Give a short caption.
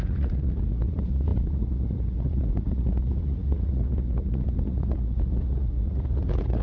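Wind rushing over the microphone from a Lexus RX400h driving fast across the wet salt flat, over heavy tyre rumble and a steady crackle of wet salt thrown up against the car.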